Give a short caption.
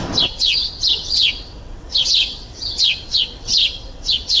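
Small birds chirping in short runs of quick, high chirps, one run after another.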